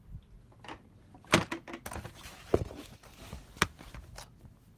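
A handful of sharp knocks and clicks, the loudest about one and a half seconds in, with a little rustling between them.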